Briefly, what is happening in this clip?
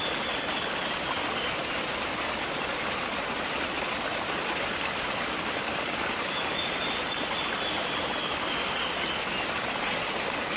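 Steady rushing noise of running water.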